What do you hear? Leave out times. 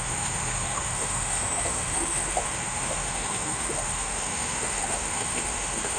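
Steady trickling, running water flowing at a culvert.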